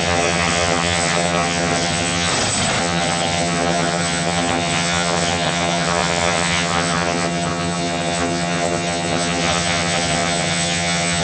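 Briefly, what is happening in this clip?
AgustaWestland AW139 twin-turbine helicopter running on the ground at take-off power, with a steady high turbine whine over the rotor noise.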